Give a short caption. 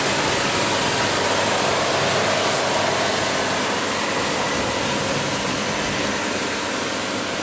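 Pressure washer running continuously: a steady, loud hiss of high-pressure water spray with a faint whine from the machine.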